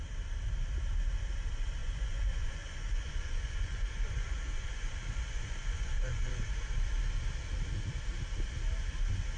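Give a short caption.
Wind buffeting the camera microphone over a steady rush of water.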